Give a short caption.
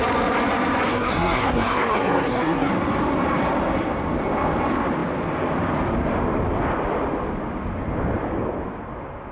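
Airbus A330-343 airliner's twin Rolls-Royce Trent 700 turbofans at climb-out thrust.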